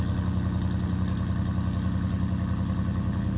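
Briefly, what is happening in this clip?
Roush F-150's V8 idling through its Roush cat-back stainless-steel exhaust with dual tips.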